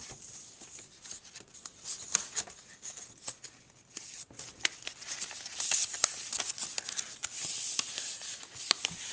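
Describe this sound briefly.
A sheet of origami paper being handled and folded by hand: irregular rustling and crinkling with crisp creasing clicks, in bursts with short pauses.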